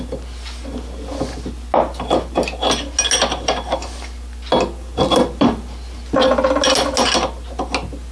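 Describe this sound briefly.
Metal parts of an Armstrong-Blum Marvel hand rod cutter clinking, knocking and scraping as it is assembled by hand, with wrenches and other tools picked up and set down. Irregular metallic clicks and clatters.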